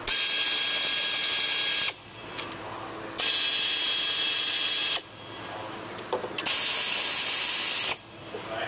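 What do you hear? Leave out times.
Snap-on air ratchet running bolts on the timing belt cover in six separate bursts.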